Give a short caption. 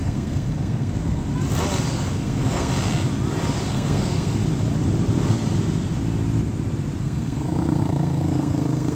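A slow procession of motorcycles and cars passing close by, their engines making a steady low rumble.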